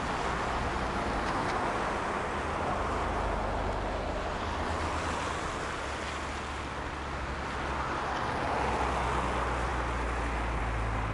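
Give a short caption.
Road traffic on a snow-covered city avenue: cars pass one after another, each swelling and fading.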